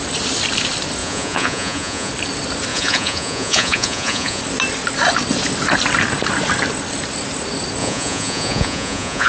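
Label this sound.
water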